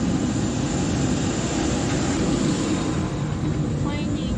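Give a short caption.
Steady rumble of aircraft and ground equipment running on an airport apron, with a faint high whine, giving way to the quieter hum of an airliner cabin during boarding.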